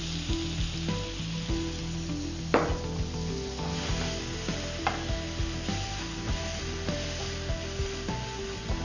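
Minced onion sizzling as it goes into a hot frying pan and is stirred with a wooden spoon. The spoon knocks sharply against the pan a few times.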